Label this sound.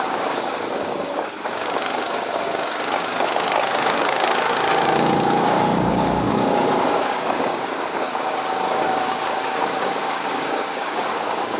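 go-kart engine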